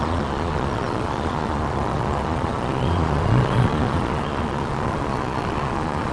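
Outdoor ambience: a steady hiss of background noise with a few faint bird chirps and a brief low rumble around the middle.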